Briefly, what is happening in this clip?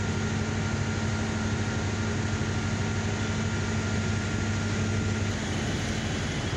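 Steady low mechanical motor hum over a constant rush of outdoor noise.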